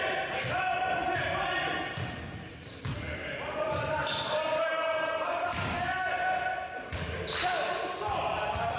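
A basketball bouncing on a wooden sports-hall floor at irregular intervals, with players' voices calling out over it, echoing in the large hall.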